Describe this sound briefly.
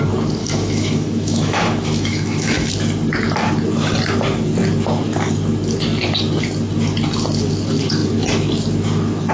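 A small child chewing and licking his fingers: faint wet mouth clicks and smacks at irregular intervals.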